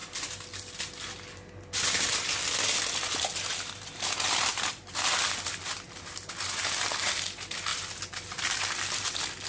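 Aluminium foil crinkling and crackling as hands fold and press it tightly around a banana-leaf-wrapped chicken half, in uneven spells that get louder about one and a half seconds in.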